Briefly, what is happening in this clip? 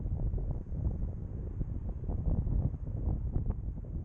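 Wind buffeting the microphone in a steady low rumble.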